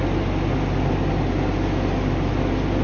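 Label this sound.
metal clanking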